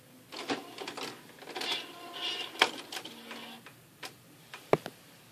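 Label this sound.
printer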